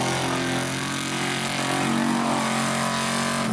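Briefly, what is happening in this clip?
Pickup truck engine revving hard at high, steady rpm while the truck plows through a mud pit.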